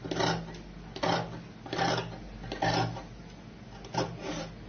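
Dressmaker's shears cutting through fabric on a table: a run of about six snips, roughly one a second.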